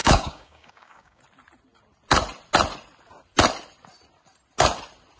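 Pistol shots fired in competition shooting: seven sharp, loud shots in an uneven rhythm, several in quick pairs a half second apart, with pauses of about a second between them.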